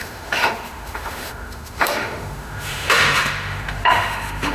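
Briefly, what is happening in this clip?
Metal tools and car parts clinking and knocking as a mechanic works under a lifted car: a dozen or so irregular sharp knocks and clicks.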